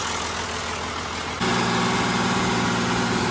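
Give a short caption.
John Deere tractor's diesel engine running steadily.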